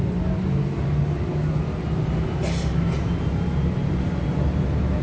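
Interior ride noise of a Trolza-5265.00 Megapolis trolleybus under way: a steady low rumble with an even electric hum. Two short hisses come about halfway through.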